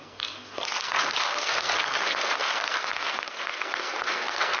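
Audience applauding, breaking out about a second in after a quiet moment and continuing steadily, with single sharp claps standing out.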